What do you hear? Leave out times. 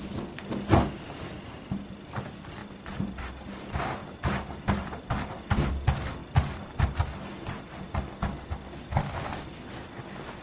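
Chain mail rings clinking and jingling as a mail panel is handled, pressed flat and lifted, a dense run of small irregular metallic clicks and rustles.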